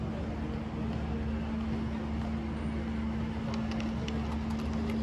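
Lionel LionChief Blue Comet O-gauge model train running on its track over a steady hum; from about three and a half seconds in, a rapid run of sharp clicks as it comes closer.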